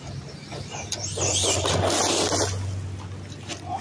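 Traxxas Slash 2WD RC truck, geared with a 16-tooth pinion and 56-tooth spur, driving hard on loose dirt: electric motor and gear whine with tyres scraping and throwing dirt. It swells about a second in, is loudest a little past two seconds, with a sharp click then, and fades as the truck drives off.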